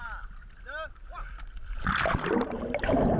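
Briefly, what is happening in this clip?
Sea water sloshing and splashing against a camera held at the surface by a swimmer, gurgling as the lens dips in and out of the water.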